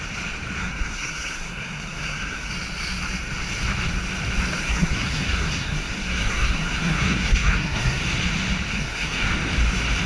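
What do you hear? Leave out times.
Wind noise on an action-camera microphone and water rushing under a kiteboard planing across light chop.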